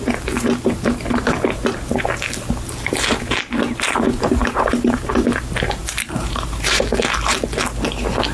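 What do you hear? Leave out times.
Close-miked biting and chewing of a strawberry folding cake (soft sponge, whipped cream and fresh strawberries), with a steady stream of small mouth clicks throughout.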